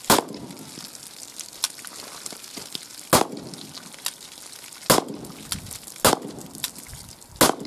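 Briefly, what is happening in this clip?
Sabotted .44 Magnum rounds firing, each a sharp report that sounds more like a .223 than a normal .44 Magnum.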